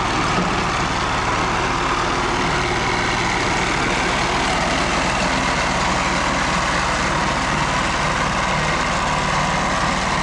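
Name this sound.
roller compactor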